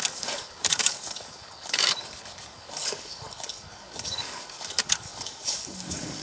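Camera shutters firing in short bursts, sharp clicks repeating every second or so over a low background rumble.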